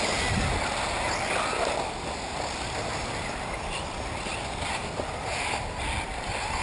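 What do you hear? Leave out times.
1/8-scale electric RC buggies running on an off-road track, a steady hiss of motors and tyres, broken by five short high beeps.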